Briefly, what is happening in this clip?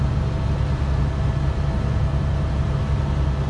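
Helicopter in flight heard from inside the cabin: a loud, steady low drone of engine and rotor, with a few thin, steady whining tones above it.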